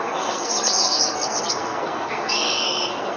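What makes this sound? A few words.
songbirds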